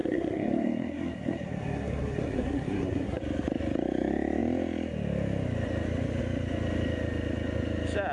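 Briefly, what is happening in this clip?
Enduro motorcycle engine pulling along a rough dirt trail, its revs rising and falling with the throttle.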